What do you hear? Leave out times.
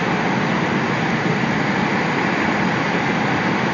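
Cabin noise inside a 521-series electric train running along the line: a steady rumble and rush of wheels and air.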